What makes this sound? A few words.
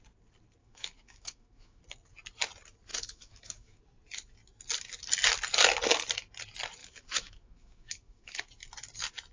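foil wrapper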